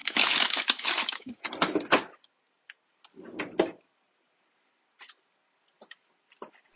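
Plastic bags of frozen food rustling and crinkling as hands rummage through a freezer, with scattered small clicks. Near the end there is one sharp thud as the freezer door shuts.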